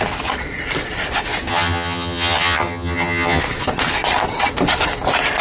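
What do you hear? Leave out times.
Paper stickers being peeled off a sticky clear plastic cutting mat and handled.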